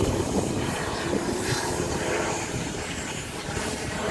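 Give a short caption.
Electric motor and 22x10 propeller of a large RC Extra 300 aerobatic plane running in a hover, the prop noise swelling and easing a few times with the throttle.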